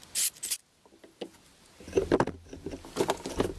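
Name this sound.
drill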